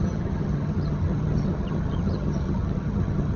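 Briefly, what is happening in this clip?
A steady low hum with a constant background hiss, unchanged in level throughout. A few faint, light ticks sit on top of it.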